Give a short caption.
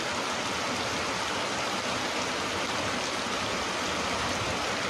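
Rain falling steadily, an even, unbroken hiss of drops.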